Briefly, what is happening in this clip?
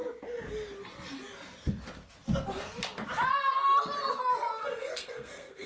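A few sharp clicks and smacks of ping pong balls striking walls and bodies, with a couple of dull thumps, amid boys' yelling and laughter.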